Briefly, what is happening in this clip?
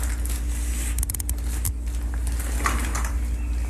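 Crackly rustling and crinkling noises come in irregular bursts over a steady low hum.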